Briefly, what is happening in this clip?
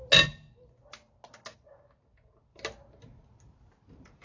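Wrench ratcheting on a car wheel nut as it is tightened: a string of uneven metallic clicks.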